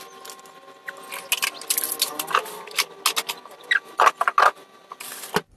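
Food-storage containers and lids being handled: scattered clicks, knocks and rustles, with a cluster of sharper knocks about three and a half to four and a half seconds in.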